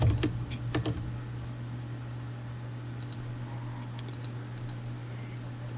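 A few computer mouse clicks over a low steady hum, otherwise near silence: two clearer clicks about a third of a second and a second in, then a few faint ticks around the middle.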